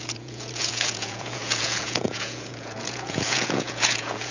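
Paper food wrapper crinkling and rustling as it is handled, in irregular crackles, over a steady low hum.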